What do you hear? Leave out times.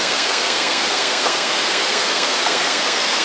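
Breitach river's white water rushing steadily through the narrow rock gorge, a constant even roar.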